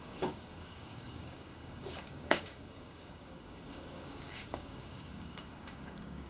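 Scattered small clicks and taps from handling a soldering iron and wires on a wooden tabletop while soldering, with one sharper knock about two and a half seconds in.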